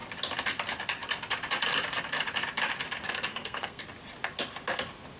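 Screwdriver turning a small terminal screw on an electrical breaker board: a quick, uneven run of small metal clicks and scrapes, with a few sharper clicks a little before five seconds in.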